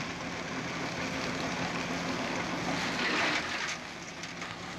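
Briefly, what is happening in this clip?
John Deere 5310 diesel tractor engine running steadily under load, pulling a Happy Seeder through loose paddy straw, with crunching and crackling from the straw being worked.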